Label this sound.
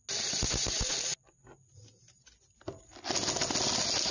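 ratchet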